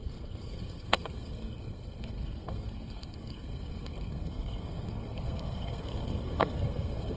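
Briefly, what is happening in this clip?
Bicycle rolling along a crushed-stone trail: a steady low rumble of tyres and air on the bike-mounted camera.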